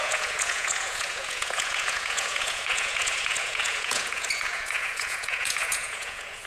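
Table tennis ball clicking off the bats and the table in a serve and short rally, the sharpest strikes from about three and a half seconds in. Underneath is a steady hiss dotted with many faint clicks.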